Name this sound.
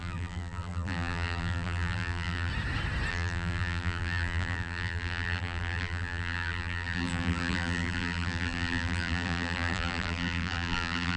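snow goose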